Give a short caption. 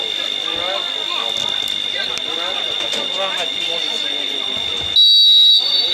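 Players' voices call across a football pitch over a steady high-pitched whine.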